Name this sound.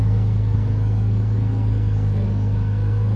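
boat engine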